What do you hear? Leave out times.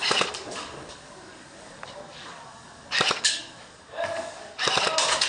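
Airsoft guns firing in rapid bursts of sharp clicks.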